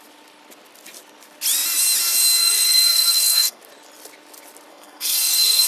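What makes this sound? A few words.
chainsaw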